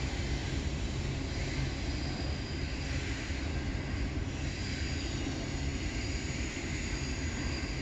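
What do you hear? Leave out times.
Double-stack intermodal container cars of a freight train rolling across a stone arch bridge overhead, a steady rumble of wheels on rail.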